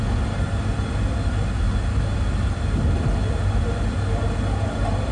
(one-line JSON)
{"title": "Nördliche Innenstadt, Potsdam, Germany - Voices through the heating system", "date": "2016-10-24 14:09:00", "description": "Heating pipes often carry sound around buildings. Here the voices of people in the Mensa cafe a floor below mix in the with the system hums and hisses.", "latitude": "52.40", "longitude": "13.06", "altitude": "41", "timezone": "Europe/Berlin"}